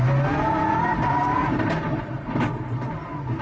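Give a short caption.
In-car sound of a Mitsubishi Lancer Evolution rally car's turbocharged four-cylinder engine under hard driving, the revs rising and falling through the gears. A few sharp clicks or pops come through on top of the engine.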